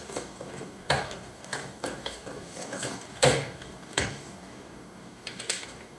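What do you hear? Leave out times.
Swing-arm lamp's head and arm bracket clicking and knocking as they are handled and fitted together: a run of irregular sharp clicks.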